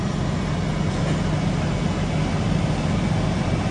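Engines of parked utility bucket trucks and a crane truck running steadily, a continuous low hum.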